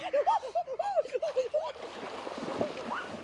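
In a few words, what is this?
water splashing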